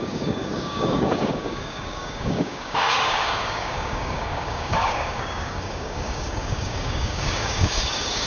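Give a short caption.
Narrow-gauge (760 mm) steam locomotive drifting slowly into a station with its train.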